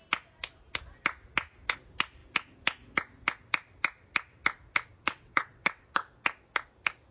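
One person clapping her hands in a steady, even rhythm, about three claps a second.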